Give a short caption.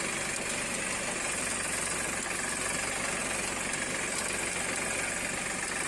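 Escort tractor's diesel engine running steadily, heard close up from the driver's seat while the tractor pulls a disc plough through the soil.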